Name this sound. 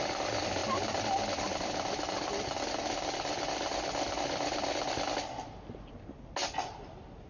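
drill commands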